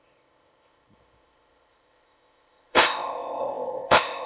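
Two .357 Magnum revolver shots about a second apart from a Smith & Wesson Model 65, each hitting a steel plate target that rings afterwards with a slowly fading metallic tone.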